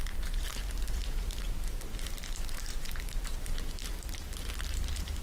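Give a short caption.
Crinkling and crackling of a plastic-wrapped four-pack of white erasers being turned over in the hands, a dense, irregular run of small sharp clicks.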